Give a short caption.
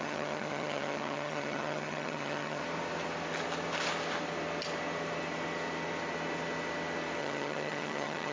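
Steady hum of running machinery: an even drone with several constant tones held over it, unchanged throughout.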